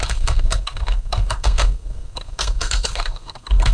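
Typing on a computer keyboard: a quick, uneven run of keystrokes, several a second.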